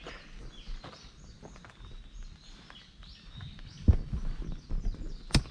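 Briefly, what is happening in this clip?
Footsteps on a gravel path with small birds chirping throughout.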